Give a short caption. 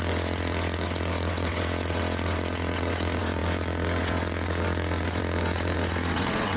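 Kiwi Mark II single-cylinder overhead-valve four-stroke model engine running steadily.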